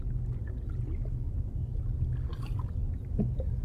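Water lapping around a small wooden rowing boat over a steady low rumble, with a few faint knocks.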